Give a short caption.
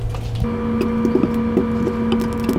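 An oven door being swung shut.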